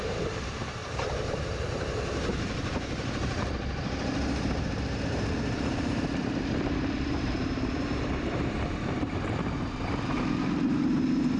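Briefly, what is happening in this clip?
Kawasaki VN2000 V-twin motorcycle riding at road speed, its engine drone heard under dense wind noise on the microphone.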